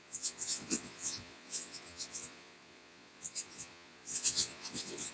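Quick clicking of a computer keyboard and mouse: a burst of rapid clicks, a pause of about a second, then a second burst and a few more clicks near the end.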